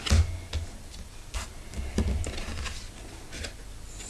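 Oracle cards handled on a table: a sharp tap as a card is laid down about a third of a second in, then a few lighter taps and rustles as the next card is picked up.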